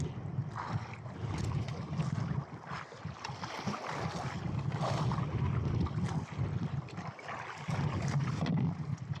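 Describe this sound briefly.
Wind buffeting the microphone and sea water washing against a small outrigger fishing boat, with scattered knocks and bumps as a gaffed mahi-mahi is worked alongside the hull.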